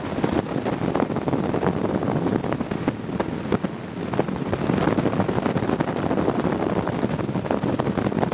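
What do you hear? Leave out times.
Helicopter engine and rotor running steadily, heard from inside the cabin as the helicopter climbs and flies low over the town.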